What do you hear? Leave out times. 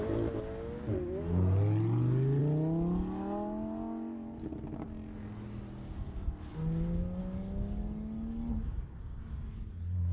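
McLaren 720S twin-turbo V8 supercars accelerating hard, several times over, engine pitch rising through each gear and dropping sharply at each upshift.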